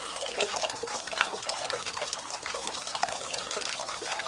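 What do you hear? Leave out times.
Brook babbling: a steady run of quick gurgles and trickles that goes on without a break.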